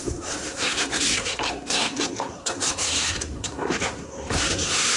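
Paper pages of a printed exam booklet being turned and rustled by hand: a quick string of crisp rustles, with a longer, louder rustle about four seconds in as the sheet is laid flat.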